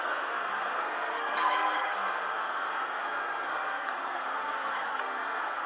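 Steady road and tyre noise heard inside a car driving on a freeway. A short chime of several tones sounds about one and a half seconds in.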